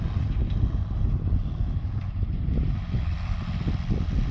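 Ursus 1224 tractor's diesel engine working under load as it pulls a disc harrow through stubble, a steady low drone.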